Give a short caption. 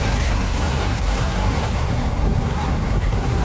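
1982 Honda CBX's air-cooled inline-six engine idling steadily, with a steady high whine running over it. It is a new-old-stock engine running like new after 32 years of storage.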